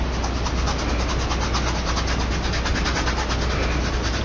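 Bristle paintbrush scrubbing oil paint onto a canvas in quick, faint back-and-forth strokes.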